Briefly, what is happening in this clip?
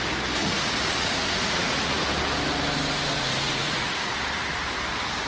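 Street traffic: vehicles passing on a wet road, their tyres hissing over the asphalt with a low engine hum underneath.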